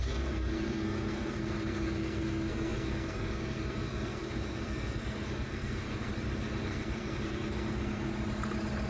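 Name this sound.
truck engine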